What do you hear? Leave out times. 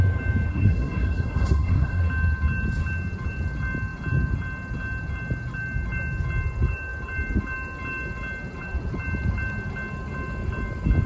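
Railroad crossing warning bells ringing steadily, starting the moment the flashing signals activate, over a continuous low rumble.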